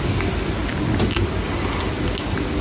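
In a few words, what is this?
puppy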